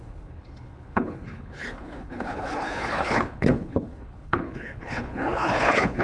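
Veritas cabinet scraper pushed along a wooden board, its blade scraping off thin shavings. Two long rasping strokes, the first about a second in, each starting with a sharp knock.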